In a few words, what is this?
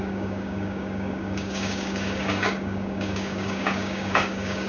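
welder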